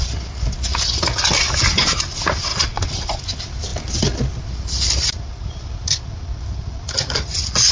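Paper rustling and small taps as a stack of banknotes is handled on a table, then a paper sheet is shuffled and slid across the table near the end.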